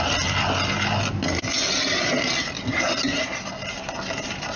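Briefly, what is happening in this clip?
Wooden spoon stirring sugar syrup around a small metal saucepan, scraping the bottom and sides, with a few light knocks against the pan.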